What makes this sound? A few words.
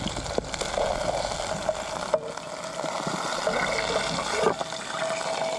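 frying pan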